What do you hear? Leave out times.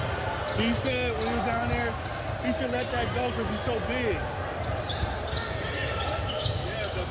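Basketball game in a gym: a ball bouncing on the hardwood court as it is dribbled, with spectators and players talking in the background, echoing in the large hall.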